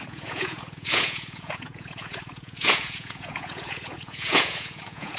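Plastic bucket bailing water out of a shallow ditch: three splashing throws, about one every second and a half, as each bucketful is flung out.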